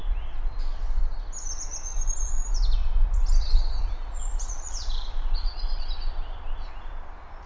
Marlotpad, Den Haag, Nederland - Bi9rd at the Marlot Park
Birds at the Marlot PArk. Recorded with a Tascam DR100-MK3
23 April, 13:31